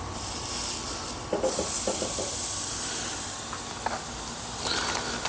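Meat sizzling on a hot charcoal grill: a steady hiss that swells about one and a half seconds in, with a few light clicks as the tri-tips are handled.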